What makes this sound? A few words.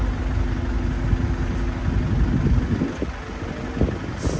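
vehicle engine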